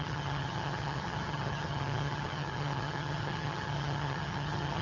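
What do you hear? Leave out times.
Diesel multiple unit idling at the platform: a steady low engine hum with a few steady whining tones above it.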